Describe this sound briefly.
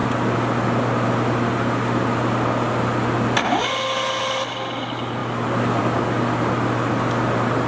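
Large Stanko engine lathe running under power with its feed engaged: a steady drive hum and gear whir.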